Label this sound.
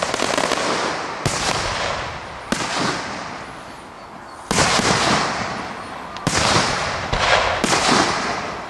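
fireworks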